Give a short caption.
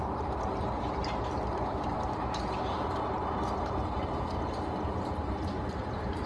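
Aquarium water circulating: a steady bubbling, trickling wash over a low hum, with a few faint drips or ticks.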